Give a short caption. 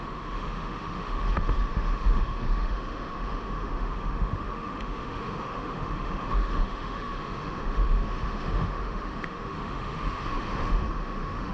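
Heavy whitewater rapids rushing around a kayak, with water splashing over the boat and onto the camera.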